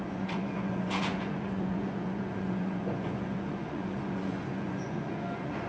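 Railway station ambience: a steady low mechanical hum and rumble, with a few short knocks.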